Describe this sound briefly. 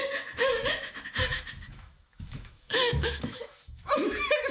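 A woman sobbing, in three long bouts of crying voice with short breaks between.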